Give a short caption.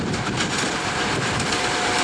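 Passenger train of double-deck coaches hauled by a CFR class 41 electric locomotive, pulling out of the station and passing.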